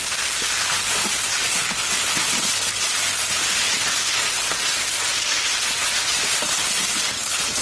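Disposable plastic gloves crinkling and rustling as hands rub a wet herb and spice paste into a raw cow leg lying on banana leaves, a busy run of small crackles and clicks with one sharper crackle about six and a half seconds in.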